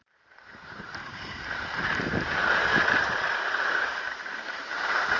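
Skis sliding over packed snow: a steady hiss that comes in after a brief dropout near the start and grows louder, with some wind on the microphone.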